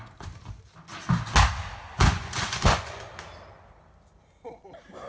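Fireworks going off: about seven sharp bangs in quick succession with crackling between them, the loudest near the middle, then the crackle dies away.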